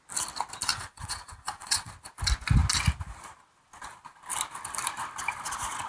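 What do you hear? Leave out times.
Morakniv Companion Heavy Duty knife shaving curls off a split stick of wood to make a feather stick: a series of short scraping strokes.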